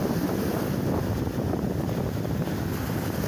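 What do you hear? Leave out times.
Small sea waves breaking and washing up the shore close by, a steady rushing surf, with wind buffeting the microphone.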